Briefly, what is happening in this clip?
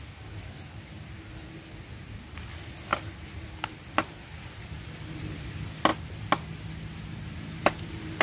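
A machete chopping at a green bamboo pole.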